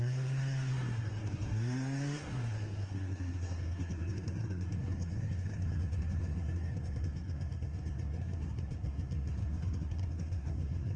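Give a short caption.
Yamaha V Max 500 XT snowmobile's twin-cylinder two-stroke engine revving up and down in a few throttle blips.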